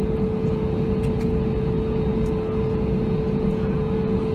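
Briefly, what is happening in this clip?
Airbus A320neo's Pratt & Whitney geared turbofan engines at taxi idle, heard from inside the cabin: a steady low rumble with a constant mid-pitched drone.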